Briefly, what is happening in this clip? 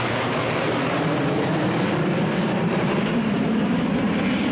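Formation of Alpha Jet trainers passing overhead.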